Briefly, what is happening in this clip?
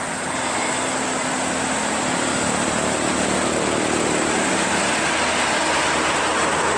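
Heavy diesel trucks labouring uphill: a Hino FL235 truck's engine and tyres pass close by while a Scania P380 pulling a loaded low-bed trailer approaches.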